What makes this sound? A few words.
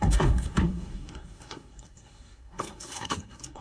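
truck engine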